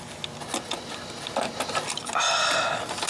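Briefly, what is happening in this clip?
Scattered small clicks and knocks of a DiversiTech CC-1 Condensate Cop float switch being handled and fitted onto the lip of the air conditioner's metal drain pan by hand.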